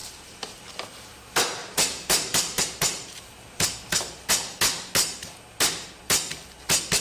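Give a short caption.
Flat-faced metal meat pounder slapping a chicken breast under plastic wrap on a cutting board, to flatten it thin.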